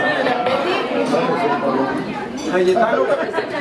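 Several people talking at once, overlapping chatter with no single clear voice, echoing in a large hall.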